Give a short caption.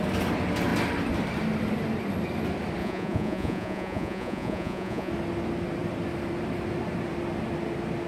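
Diesel city bus heard from inside near the front, its engine and drivetrain running with a steady whine that slowly rises and falls with speed.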